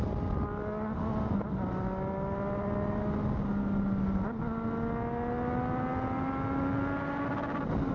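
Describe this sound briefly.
Yamaha MT-09's three-cylinder engine pulling hard through the gears. Its pitch climbs steadily.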